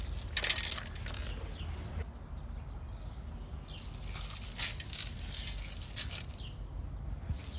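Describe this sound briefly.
Hands working over sliced vegetables in a large metal cooking pot: short bursts of sprinkling hiss as seasoning is scattered, light scattered ticks and a few sharp knocks.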